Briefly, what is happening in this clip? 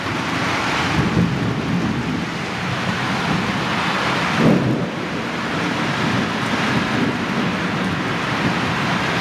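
Thunderstorm: steady heavy rain, with several low rumbles of thunder rising out of it.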